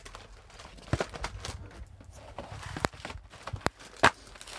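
Cardboard boxes being handled and set down on a hard floor: a few scattered knocks and taps, the loudest a sharp one about four seconds in.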